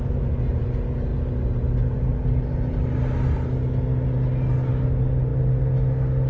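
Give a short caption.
Chevrolet Cobalt's engine and tyre noise heard from inside the cabin at highway speed.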